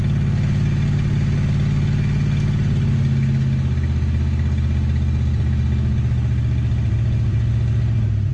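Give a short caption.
Buick 455 V8 of a 1972 GS 455 idling steadily just after a cold start.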